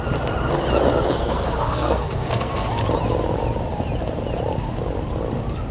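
Electric RC scale crawler (Axial SCX10) with its motor and spur-gear drivetrain whining, the pitch wavering up and down with the throttle as it crawls over sticks and dirt. A few sharp crackles of twigs under the tyres come near the middle.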